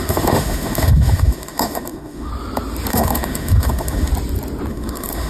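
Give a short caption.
Hands working at a plastic DVD case to open it: rustling and scraping of fingers on the case and its wrapping, with a few sharp clicks and dull knocks of handling close to the microphone.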